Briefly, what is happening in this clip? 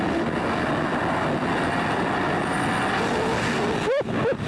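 2018 Yamaha R1 crossplane inline-four, with the cat deleted and a slip-on exhaust, under way at highway speed.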